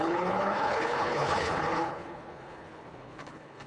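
Audi S8's 5.2-litre V10 engine accelerating hard away in a tunnel, its pitch rising as it revs up. About two seconds in the sound drops off sharply and then fades as the car recedes.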